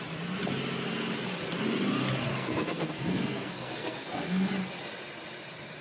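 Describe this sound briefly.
Off-road pickup truck engine revving in repeated surges as the truck claws through a rough ditch, with a few sharp knocks along the way.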